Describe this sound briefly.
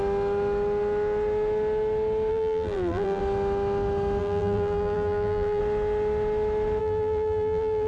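Suzuki GSX-R1000 inline-four through dual Akrapovic silencers, running at steady road speed.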